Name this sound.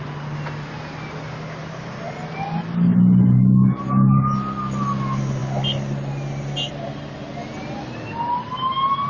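siren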